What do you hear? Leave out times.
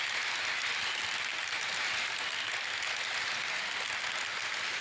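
Model train freight cars rolling past, their wheels giving a steady, dense rattle and clicking on the track.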